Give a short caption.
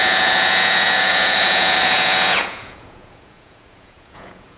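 Immersion blender motor, fitted on its chopper bowl, whirring steadily as it purees steamed sweet potatoes.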